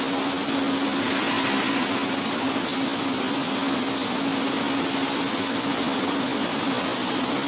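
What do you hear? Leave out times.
Steady noise of a billet continuous casting machine at work: an even hiss over a constant low hum.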